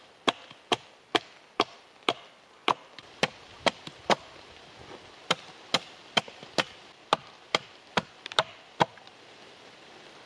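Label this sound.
hatchet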